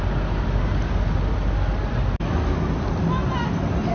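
Street ambience with steady low traffic noise from cars and buses. A little past halfway it breaks off in a brief dropout, after which people's voices are heard.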